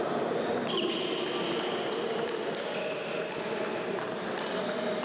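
Irregular sharp clicks of table tennis balls on tables and bats over a steady background of sports-hall noise.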